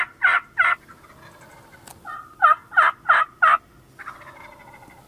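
Hen turkey yelping: a run of about five evenly spaced yelps, a pause, then about two and a half seconds in another run of five, about three a second. It is the hen call used to bring a gobbler in.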